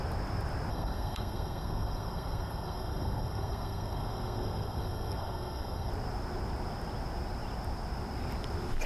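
Insects droning with a steady high-pitched tone over a low rumble of wind and water. A single sharp click comes about one and a half seconds in, and a louder burst of noise near the end.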